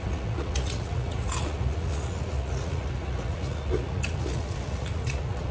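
Eating by hand: scattered soft clicks of fingers and food against a ceramic plate, with chewing, over a steady low hum.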